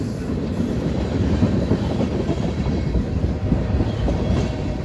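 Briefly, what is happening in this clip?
CSX freight train of tank cars and covered hoppers rolling past close by: a steady rumble of steel wheels on the rails, clicking over the rail joints, with a few brief high wheel squeals.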